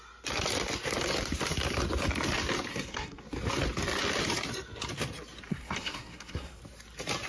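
Brown paper mailer bag being torn open and crumpled: dense crackling rustle for about four seconds, then scattered rustles and a few sharp crackles as a box is pulled out of it.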